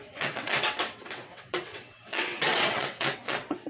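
Stainless steel parts of a Rinnai RI-603E three-burner gas stove clattering and knocking as they are handled and fitted into place: an irregular run of clicks and clanks, busiest in the second half.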